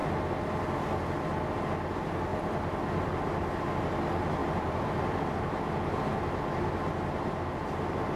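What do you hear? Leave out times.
Ship's engine droning steadily, a deep hum with several constant tones over it and a rushing noise.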